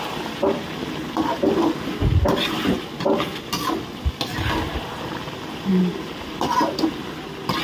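Slotted metal spatula stirring and scraping meat around a metal wok, with a steady sizzle of frying underneath. Several sharp scrapes and clinks of the spatula against the pan come at irregular moments.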